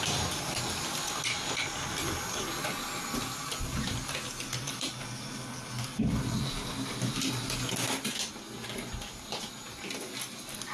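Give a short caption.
Small electric motors of battery-powered Brio toy trains whirring steadily as they run, with wheels clicking over track joints and a few sharper plastic-and-wood clacks.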